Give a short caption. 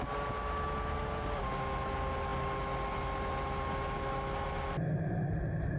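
Racing engines accelerating hard through the gears, the pitch climbing and dropping back at each shift.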